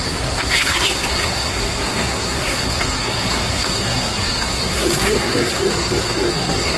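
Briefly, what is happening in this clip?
A steady insect drone, a high two-pitched buzz, runs under short bird calls from bulbuls.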